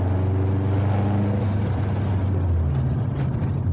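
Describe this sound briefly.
Straight-piped Subaru Impreza WRX's turbocharged flat-four heard from inside the cabin, a deep rumble with the revs rising and falling again and again as the car is driven.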